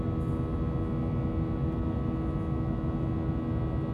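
Boeing 737-800's CFM56-7B turbofan engines running steadily as heard inside the cabin: a low rumble with several steady whining tones over it.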